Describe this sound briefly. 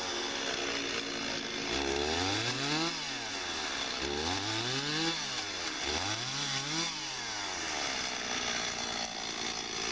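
Stihl chainsaw idling.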